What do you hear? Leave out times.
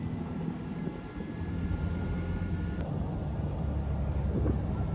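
Steady engine and road noise heard from inside a moving open-sided auto-rickshaw, with a low engine hum under the rush of traffic and wind.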